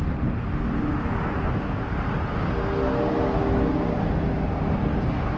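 Tour bus running, a steady rumble of engine and road noise. Faint steady tones come in briefly around the middle.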